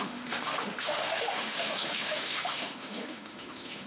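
Water splashing and sloshing in a plastic tub as a puppy is washed by hand, the splashing busiest in the first couple of seconds and dying down toward the end as the puppy is lifted out.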